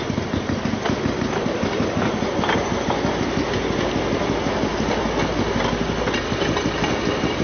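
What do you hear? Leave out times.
A procession of railway motor cars and a hi-rail pickup truck running along the track: a steady, loud mix of small engines and steel wheels on the rails.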